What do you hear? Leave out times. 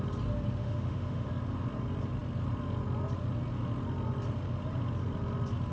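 Microdermabrasion machine running with a steady low hum from its vacuum suction pump, with scattered faint ticks.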